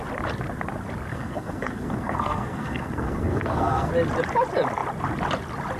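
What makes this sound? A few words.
wind and water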